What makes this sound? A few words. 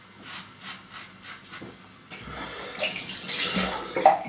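safety razor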